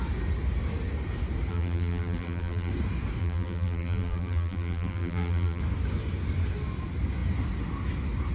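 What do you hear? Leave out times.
Freight cars of a manifest train (boxcars, covered hoppers, tank cars) rolling past: a steady rumble of steel wheels on the rails.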